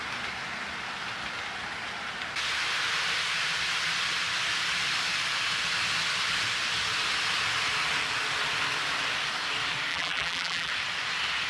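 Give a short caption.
HO scale model freight train rolling along sectional track.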